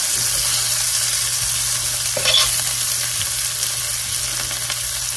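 Flour-dredged pheasant pieces sizzling steadily as they brown in hot oil in a stainless steel sauté pan, with a single sharp clink of metal tongs on the pan about two and a half seconds in.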